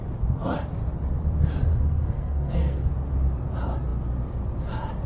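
A man breathing hard during bodyweight squats, a sharp breath out about once half a second in time with the reps, winded from exertion. A steady low rumble runs underneath.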